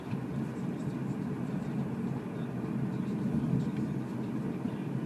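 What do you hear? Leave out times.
Road and tyre noise heard inside the cabin of a Renault ZOE electric car driving along a narrow asphalt road.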